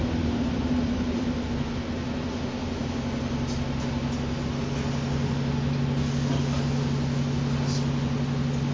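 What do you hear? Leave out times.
Alexander Dennis Enviro400 double-decker bus heard from inside, its diesel engine and transmission running as it drives.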